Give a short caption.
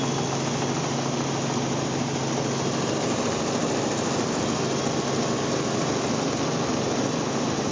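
Robinson R44 helicopter in forward flight, heard from inside the cabin: the six-cylinder Lycoming piston engine and rotors make a steady low hum under a broad, even rushing noise.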